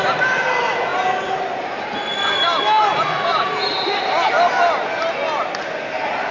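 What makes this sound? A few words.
crowd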